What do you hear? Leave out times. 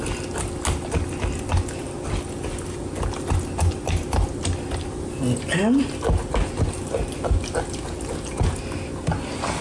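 Hands and a fork working seasoning paste under the skin of a raw turkey in a bowl.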